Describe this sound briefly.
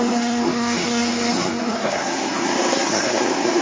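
Hydraulic injection molding machinery running, a steady hum with several pitched tones.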